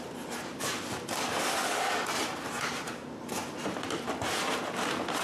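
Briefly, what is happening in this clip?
A block of white foam packing being worked into a cardboard TV carton. The foam rubs and scrapes against the carton and the plastic wrap.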